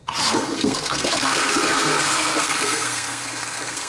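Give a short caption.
Toilet flushing: a few light clicks.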